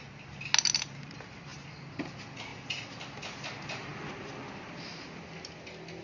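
Metal motorcycle engine parts clinking as they are handled during a teardown: one sharp clink with a short ring about a second in, then a few lighter taps and clicks.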